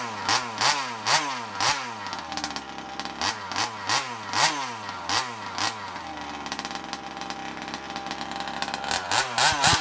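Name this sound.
RC car engine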